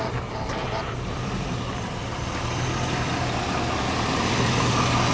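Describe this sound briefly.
A GMC Yukon Denali's 6.0-litre LQ4 Vortec V8 idling steadily.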